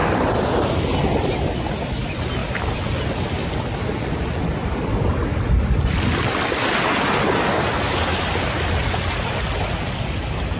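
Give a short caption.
Wind rumbling on the microphone.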